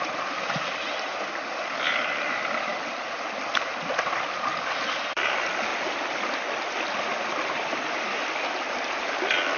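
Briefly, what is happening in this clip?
Shallow river water running steadily over stones.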